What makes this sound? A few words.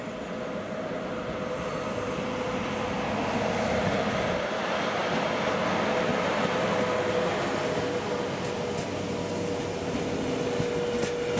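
passenger train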